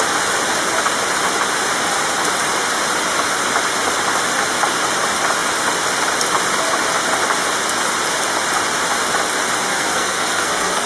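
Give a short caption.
Steady rain falling, a dense even hiss.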